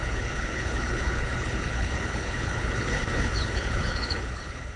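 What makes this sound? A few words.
machine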